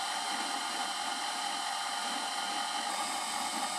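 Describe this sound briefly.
CNC router spindle running with its cutter machining a Delrin block: a steady, high whine with the noise of cutting.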